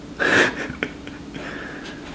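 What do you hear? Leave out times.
Black Newfoundland puppy panting close to the microphone.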